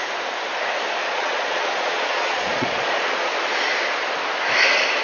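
Steady rushing of river water flowing below the path, with a brief louder burst of noise about four and a half seconds in.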